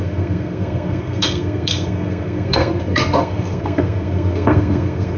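A metal teaspoon and glass jars clinking and knocking against a ceramic bowl and the counter as sugar is spooned in: about half a dozen sharp, separate clinks, over a low steady hum.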